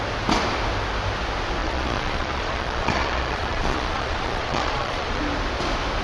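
Tennis rally: a ball struck by rackets and bouncing, five sharp hits, the loudest about half a second in, over a steady hiss of heavy rain on the hall's roof.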